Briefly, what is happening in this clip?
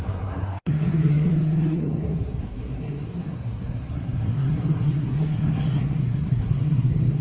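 Cars' engines heard from inside a moving car's cabin: a steady low drone with engine notes rising and falling as the cars ahead rev up and ease off.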